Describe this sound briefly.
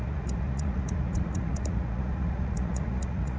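Computer mouse clicking at irregular intervals, some clicks in quick clusters, over a faint low steady hum.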